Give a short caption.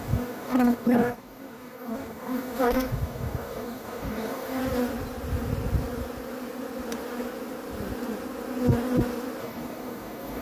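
Honeybee colony buzzing around an open hive as a frame is inspected: a steady hum, broken by several brief louder sounds.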